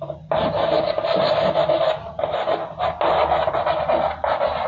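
Chalk scraping on a chalkboard as a word is written by hand. It comes in a run of strokes with a few short breaks, starting about half a second in.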